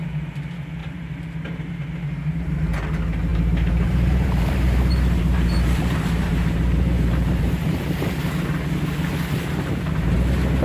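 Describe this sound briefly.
A vehicle engine running while driving slowly over a rough dirt trail, with knocks and rattles from the bumps.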